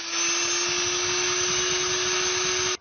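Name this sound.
rotary tool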